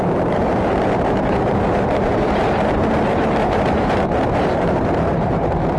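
Race car engine running hard at racing speed, heard loud from a camera mounted on the car's hood, with wind buffeting the microphone. The engine note rises a little through the middle and eases back near the end.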